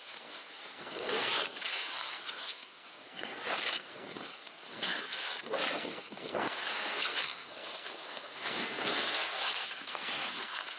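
Skis swishing through deep powder snow in a run of turns, the hiss swelling with each turn about every second or two.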